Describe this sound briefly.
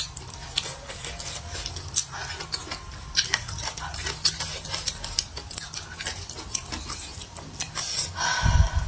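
Close-miked eating: chewing and slurping thick noodles, with wooden chopsticks clicking against the plate in many irregular sharp ticks.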